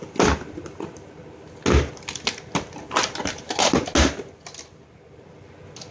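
A plastic VHS cassette being slid out of its cardboard sleeve and handled: a series of sharp knocks and scraping, rustling sounds.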